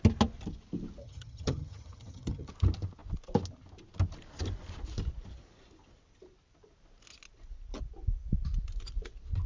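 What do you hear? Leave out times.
A small trevally flapping and slapping on the carpeted deck of an aluminium boat.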